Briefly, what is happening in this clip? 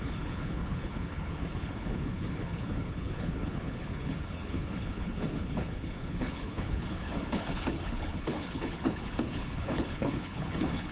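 Passenger train running as it picks up speed, heard from on board.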